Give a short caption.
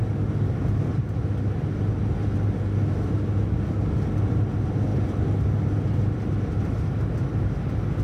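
A car driving at a steady speed: a constant low engine drone under tyre and road noise.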